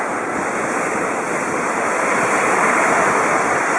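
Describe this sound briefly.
Small sea waves breaking and washing up on a sandy beach.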